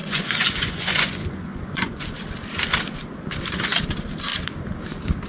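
Wood campfire crackling: irregular sharp pops and snaps over a soft hiss, the loudest pop about one and a half seconds in.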